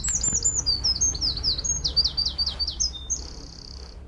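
A songbird sings a long run of rapid high chirps and trills, its phrases changing every second or so, and ends in a short buzzy trill. The sound fades out near the end.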